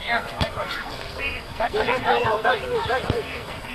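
Two sharp thuds of a soccer ball being kicked on grass, nearly three seconds apart, over distant shouting voices from players and the sideline.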